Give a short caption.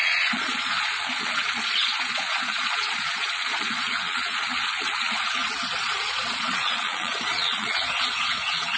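Water running and pouring steadily in an even rush, with a few faint brief high calls over it.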